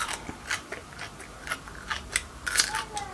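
A person chewing a mouthful of raw white radish, making a run of irregular crisp crunches.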